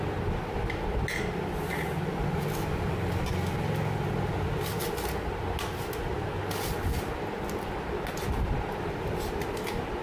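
A hand rubbing turmeric into raw fish steaks in a stainless steel plate: soft wet squishes, with scattered light clicks and scrapes of the fish and fingers on the metal, over a steady low hum.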